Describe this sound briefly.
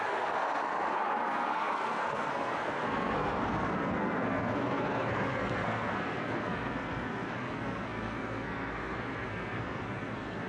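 A freight train led by Norfolk Southern diesel locomotives rolling past, a steady rumble of engines and wheels.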